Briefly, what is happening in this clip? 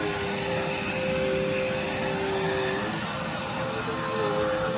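Upright bagless vacuum cleaner running while it is pushed across carpet. The motor gives a steady whine, and its lower tone dips briefly now and then as the nozzle moves.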